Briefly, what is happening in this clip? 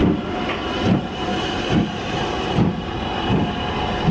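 BR Standard Class 5 steam locomotive No. 73082 standing with a steady hiss of escaping steam.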